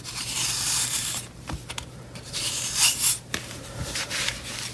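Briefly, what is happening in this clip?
Snap-off utility knife blade scraping and shaving a dried, chalky block of baking soda, chalk and calcium carbonate.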